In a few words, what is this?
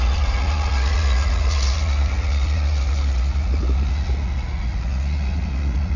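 farm machinery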